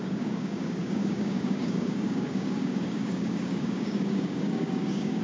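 Steady low rumble of road traffic: cars and buses crossing a road bridge.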